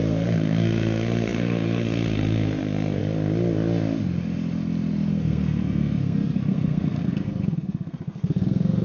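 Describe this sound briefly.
Honda TRX200SX single-cylinder four-stroke engine in a home-built dune buggy, revving up and down again and again as the buggy spins donuts on loose dirt.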